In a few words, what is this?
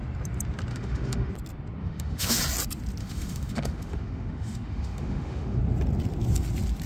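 tape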